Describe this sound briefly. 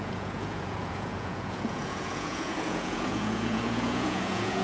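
Road traffic inside a road tunnel: cars and a truck passing with a steady mix of engine hum and tyre noise.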